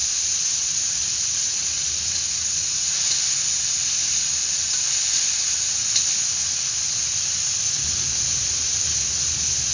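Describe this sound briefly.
Onions and green chillies in oil and wet masala sizzling steadily in a kadhai, stirred with a perforated steel ladle that gives a few brief clicks against the pan.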